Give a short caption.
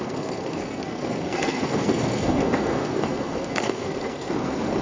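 Steady road and wind noise from a bicycle ride, with a few sharp clicks and rattles.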